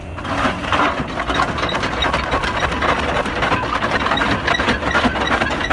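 Concrete block-making machine running, a dense metallic rattle and clatter of its moving parts that starts about half a second in and carries on steadily.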